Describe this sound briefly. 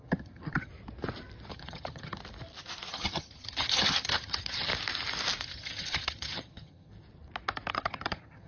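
Scissors cutting through plastic bubble wrap, which crinkles and tears.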